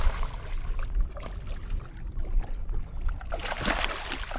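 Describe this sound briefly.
Water sloshing against a bass boat's hull.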